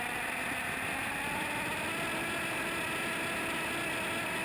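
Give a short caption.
HPI Savage X SS nitro RC monster truck's two-stroke glow engine running at high revs, heard close up from on board the truck.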